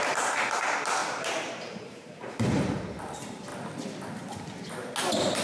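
Table tennis ball clicking off bats and the table, each click echoing in a large sports hall; a single loud thud comes about two and a half seconds in, and quick clicks of a rally start near the end.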